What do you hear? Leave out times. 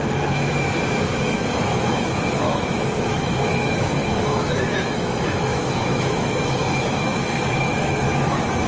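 Interior running noise of a London Underground 1992 Stock train at speed: a steady rumble of wheels on rail with a continuous high whine from the traction equipment.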